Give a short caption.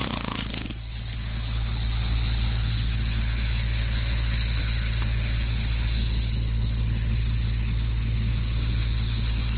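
Pneumatic air chisel (air hammer) hammering steadily as it chips wood from tree roots.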